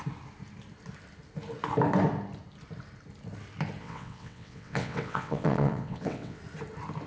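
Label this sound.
stirring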